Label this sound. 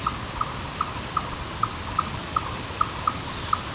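animal call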